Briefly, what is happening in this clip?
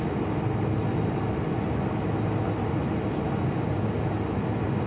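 Cabin noise inside a Boeing 747-400 taxiing: a steady hum and rumble from its four jet engines, with a few steady tones.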